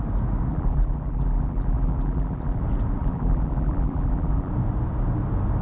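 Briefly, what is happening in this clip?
Steady road noise of a car driving at motorway speed through a road tunnel, heard from inside the car: tyre noise with a low engine hum.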